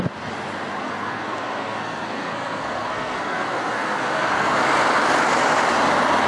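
An Alstom Citadis 302 tram running toward the camera on rain-wet rails. A hiss from the wheels and running gear grows steadily louder over several seconds, over a faint low hum.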